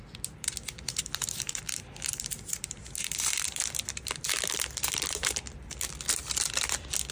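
Clear plastic packet crinkling and crackling in the fingers as it is pulled and picked open, in irregular bursts that grow busier about halfway through.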